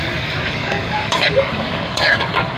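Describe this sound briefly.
A spatula stirring chopped meat and aromatics in a large metal wok over a low, steady sizzle.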